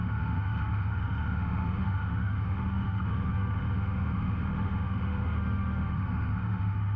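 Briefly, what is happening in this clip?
Off-road vehicle engine running steadily while under way on a dirt trail: a strong low drone with a faint whine that drifts slowly up and down in pitch.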